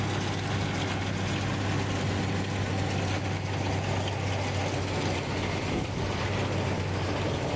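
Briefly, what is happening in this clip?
Tractor diesel engine running steadily while it pulls a New Holland 544 round baler that is baling hay, the baler's machinery running along with it. A low, even hum throughout.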